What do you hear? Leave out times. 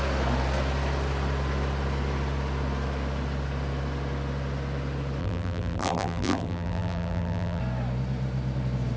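Branson compact tractor's diesel engine running steadily while it drags a box blade over the ground. It fades slightly as the tractor pulls away.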